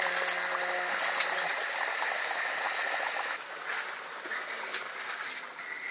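Chicken curry boiling in a wok over a wood fire: a steady bubbling hiss that falls away sharply about three and a half seconds in, leaving a quieter fire with a few crackles.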